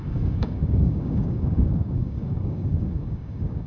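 Wind buffeting the microphone, a fluctuating low rumble, with one sharp click about half a second in.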